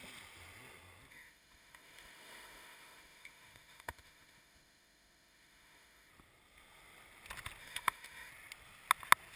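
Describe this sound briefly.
Surf washing on the beach as a steady rush.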